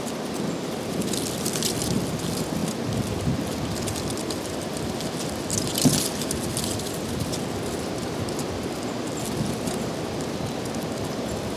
Soundscapes > Nature
Tall Grass Brushing Together in the Wind with Small Waterfall master
A close up (asmr) recording of tall grass brushing against itself in a gentle breeze. The background wash noise is from a small waterfall about 200 ft behind the grass. Recorded using Sennheiser shotgun mic Zoom F3 recorder
ambient, asmr, brush, brushing, field-recording, grass, ground, nature, outdoors, sound-design, water, waterfall, wind